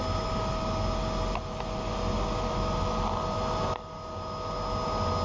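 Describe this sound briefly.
De Havilland DHC-3 Otter floatplane's engine and propeller running at low taxi power, a steady drone with a high whine.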